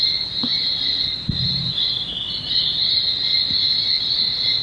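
A faint, steady, high-pitched insect chorus. There is a single soft low thump about one and a half seconds in.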